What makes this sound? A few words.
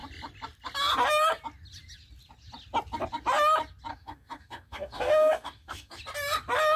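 rooster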